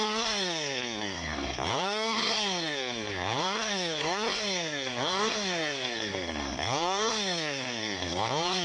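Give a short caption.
Husqvarna 55 XP two-stroke chainsaw revved up and down over and over while trimming brush and small branches.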